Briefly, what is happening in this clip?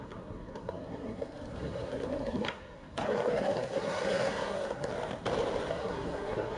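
Skateboard wheels rolling on street asphalt.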